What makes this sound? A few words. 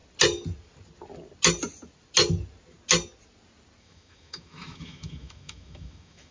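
power amplifier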